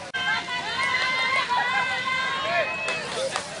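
Several people talking at once, overlapping voices in conversation. About a third of a second in there is an abrupt cut, after which the voices are louder.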